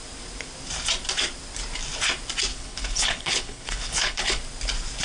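Large cardstock tarot cards being flipped through by hand one at a time, giving a run of faint papery slides and flicks as each card is moved to the back of the deck.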